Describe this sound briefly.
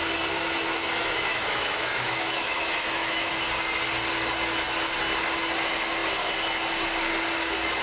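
Corded electric hair clippers running with a steady buzzing hum as they cut through a long beard.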